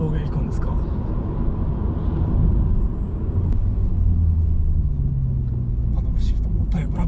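Cabin noise of a Honda Fit 3 RS (1.5-litre four-cylinder) on the move: a steady low rumble of engine and road noise heard from inside the car.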